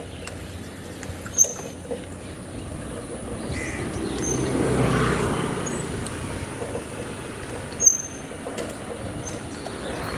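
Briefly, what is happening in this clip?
Steady road and wind noise from riding along a village road, with birds chirping in short high notes again and again.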